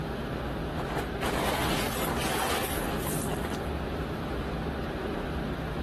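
Small glass bicone beads and rose quartz chips being scooped up into a hand: a rustle of beads lasting about two seconds, starting about a second in and loudest near the end.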